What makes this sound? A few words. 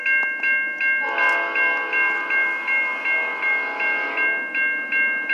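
crossing bell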